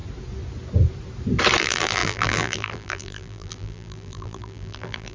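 A person eating crunchy salty snacks. About a second in there is a loud crackling burst lasting about a second, then a scatter of soft, crisp chewing crunches.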